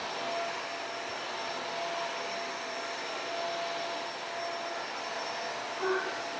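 Stick vacuum cleaner running steadily, with a motor whine over the suction noise. Near the end come two brief, louder sounds.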